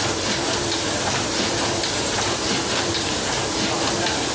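Automatic packaging machinery running steadily: a constant hiss with a quick, irregular clatter of small clicks and clacks.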